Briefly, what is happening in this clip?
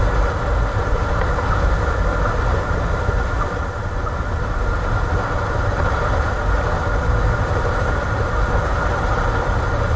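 Motorcycle engine running steadily as the bike rides along at an even pace, picked up by a handlebar-mounted camera along with a low, constant rumble of wind and road noise.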